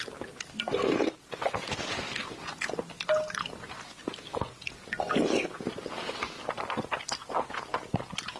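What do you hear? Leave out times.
Close-miked eating sounds: soft whole boiled eggs in spicy sauce bitten off a wooden spoon and chewed, with many wet mouth clicks and smacks.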